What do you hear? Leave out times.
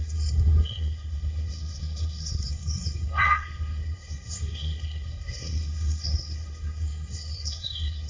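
Forest birds chirping in short, high calls over a steady low rumble.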